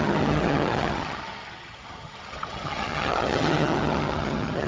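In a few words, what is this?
waves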